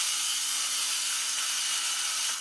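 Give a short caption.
DeWalt 20V MAX cordless circular saw cutting through a purpleheart board.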